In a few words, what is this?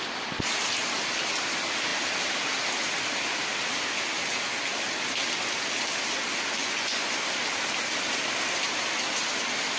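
rain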